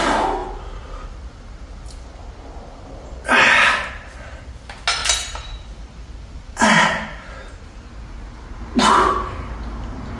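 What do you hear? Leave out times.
A man's forceful breaths out during dumbbell lateral raises, one with each hard rep.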